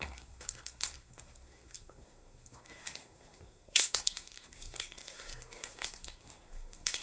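Boiled shellfish shells being cracked and peeled apart by hand close to the microphone: a string of crackly snaps and crinkles, loudest about three and a half seconds in and again just before the end.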